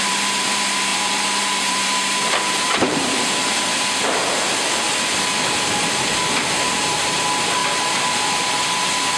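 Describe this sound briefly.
Sawmill band-saw line running: the hydraulic vertical band saw and its conveyor and roller drives make a loud, steady machine noise with a constant high whine.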